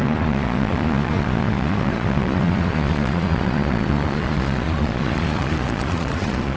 park Moniuszki ul. Kilinskiego Lodz